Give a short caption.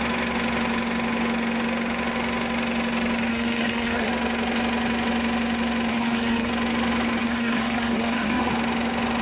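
Cummins ISL-G natural-gas engine of a New Flyer XN40 Xcelsior CNG city bus idling at a stop, a steady hum with no change in pitch.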